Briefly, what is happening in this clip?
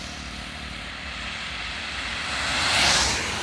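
Road traffic passing at speed: about six vehicles go by one after another, each swelling and fading over a steady low rumble.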